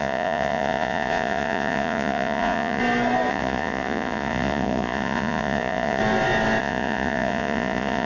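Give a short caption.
Peugeot 206 GTi rally car's four-cylinder engine heard from inside the cockpit at speed on a stage.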